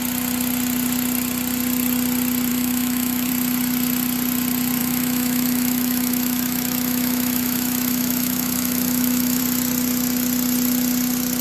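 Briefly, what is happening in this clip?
An 8-horsepower Little Wonder leaf blower mounted on a compact tractor's three-point hitch running steadily at speed, together with the tractor's engine, with a strong steady hum.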